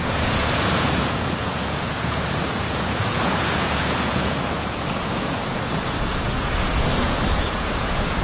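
Baltic Sea surf washing onto the beach: a continuous hiss of small waves that swells a few times as waves break, over a low rumble.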